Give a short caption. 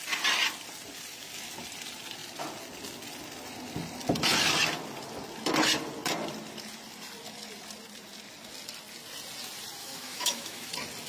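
Chicken pieces with onions and peppers sizzling on a gas barbecue's hot griddle plate, with a spoon and a slotted spatula scraping across the plate and tossing the food in short, irregular strokes.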